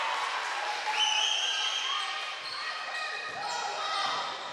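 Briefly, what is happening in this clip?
A basketball being dribbled and bouncing on a hardwood gym floor, with players' and spectators' voices calling out and echoing around the gym.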